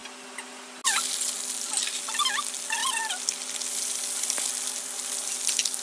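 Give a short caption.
Tofu cubes sizzling in hot oil in a wok.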